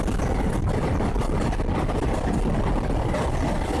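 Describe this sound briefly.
Express train running at speed through a tunnel, heard from the coach doorway: a loud, steady rumble of wheels on rail and rushing air.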